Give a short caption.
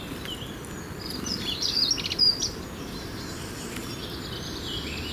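Small songbirds singing.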